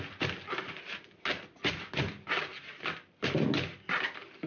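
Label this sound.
hands slapping bread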